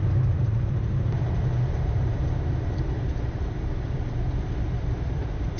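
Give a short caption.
Flight-deck sound of a Boeing 787-9 Dreamliner on its landing rollout: a loud, steady low rumble of the engines and wheels on the runway as the airliner decelerates with reverse thrust and braking.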